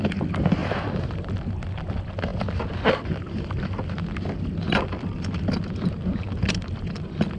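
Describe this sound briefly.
Steady low wind rumble on the microphone, broken by scattered sharp clicks and knocks.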